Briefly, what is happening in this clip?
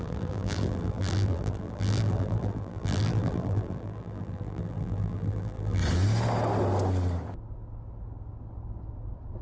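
Dodge Aspen station wagon's 5.2-litre V8 at the exhaust, blipped in several short bursts.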